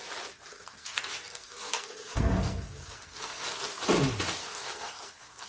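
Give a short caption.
Plastic bag crinkling and rustling as a boxed car-audio subwoofer is unwrapped by hand.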